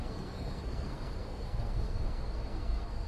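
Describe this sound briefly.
Outdoor ambience in falling snow.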